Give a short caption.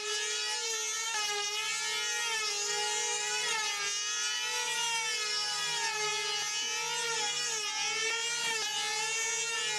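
High-pitched whine of a small two-stroke model engine on a control-line combat plane at full throttle, its pitch rising and falling in a steady wave as the plane circles on its lines.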